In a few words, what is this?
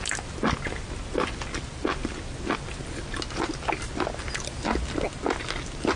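octopus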